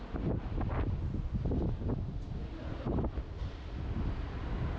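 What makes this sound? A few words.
road traffic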